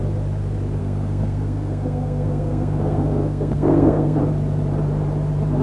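Steady low hum with faint, indistinct sounds over it and a short louder burst about three and a half seconds in.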